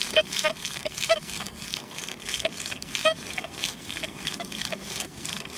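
XP Deus II metal detector on its sensitive full tone program, swept over a deep target: short, faint, broken blips of tone several times a second rather than a clean signal. To the operator's ear this response doesn't sound very good at all.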